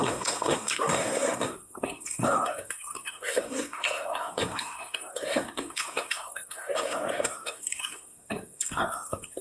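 Fingers squelching and squeezing rice into thin curry gravy on a steel plate, with wet clicks, then wet chewing and mouth sounds as a handful is eaten.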